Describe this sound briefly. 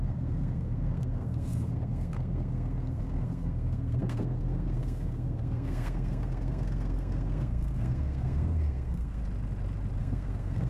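Suzuki Samurai 1.3-litre carburetted four-cylinder engine running steadily at a raised cold-start fast idle of about 2,000 to 3,000 rpm, warming up after a start at −20°C.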